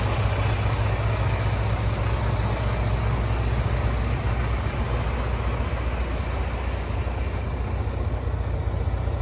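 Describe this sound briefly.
Volvo D13 inline-six diesel engine of a 2011 Volvo truck idling steadily, growing a little louder late on.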